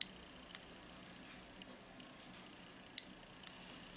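Nail clipper snipping gel-coated, cured silk yarn at the edge of a nail tip: two pairs of sharp clicks, one just after the start and one about three seconds in, the first click of each pair the louder. The cured gel stiffens the thread, so the cut gives a hard click.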